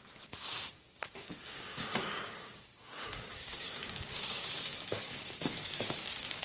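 Bicycle rear hub ratchet clicking: a fast, even ticking of the pawls, as from a rear wheel freewheeling on a repair stand. It starts about three and a half seconds in, after a few scattered clicks and knocks.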